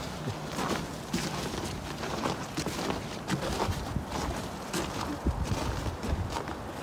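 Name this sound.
footsteps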